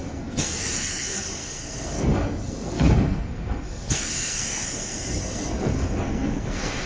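Seibu 2000 series electric commuter train heard from on board: two bursts of air hiss, each over a second long and about three and a half seconds apart, with a heavy thud between them.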